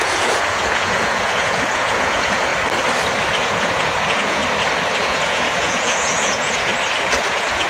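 Steady rush of flowing river water, with one sharp click about two and a half seconds in.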